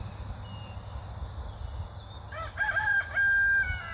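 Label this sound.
rooster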